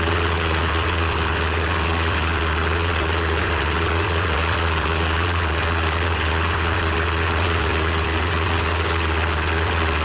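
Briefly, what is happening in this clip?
RLU-1 Breezy's pusher engine and propeller running steadily in flight, a constant low drone with no change in power. Steady wind rush over the open airframe is mixed in.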